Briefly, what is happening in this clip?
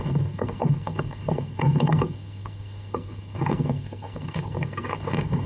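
Hard plastic toy parts clicking and tapping together, irregular sharp clicks, as a translucent plastic axe is worked into the peg slots of a clear plastic trailer from a Transformers Masterpiece Optimus Prime toy.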